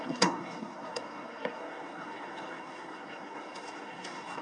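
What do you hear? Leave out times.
Cheese being sprinkled by hand onto eggplant lasagna in a glass baking dish. A few separate light taps come first.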